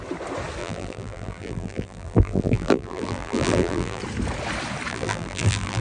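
Wind buffeting the microphone over water splashing against the side of a small boat, with two sharp knocks about two and a half seconds in.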